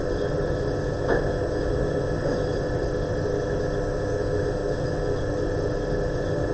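Steady background hum and hiss of room tone, with a faint high whine running through it and one faint tick about a second in.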